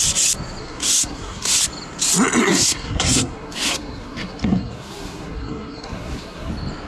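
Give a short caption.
Charred hickory hatchet handle being hand-sanded with a scrap of 220-grit sandpaper. It starts as dense, rapid scratching.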